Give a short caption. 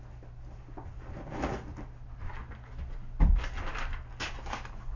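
Irregular knocks, clicks and rustles of things being handled and moved about, over a steady low hum.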